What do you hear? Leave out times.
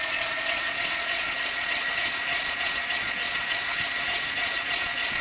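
Electric meat grinder's motor running with a steady whine.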